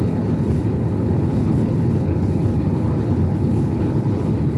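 Steady low rumble of engine and airflow noise inside the cabin of an Airbus A321-200 in flight.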